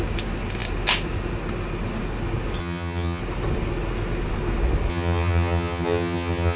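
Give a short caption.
Passenger train running: a steady low rumble of wheels on rails.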